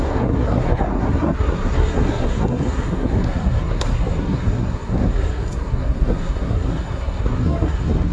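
Wind rushing and buffeting over the microphone of a moving bicycle, a steady low rumble, with a single sharp click about three and a half seconds in.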